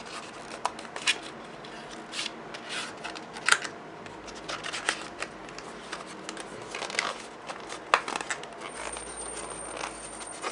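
A cardstock pillow box being turned and squeezed in the hands: scattered paper rustles and rubbing with light clicks and ticks, a few of them sharper.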